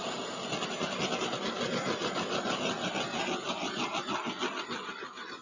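Handheld torch flame hissing steadily as it is passed over a wet acrylic pour to pop the air bubbles rising in the paint; it thins out near the end.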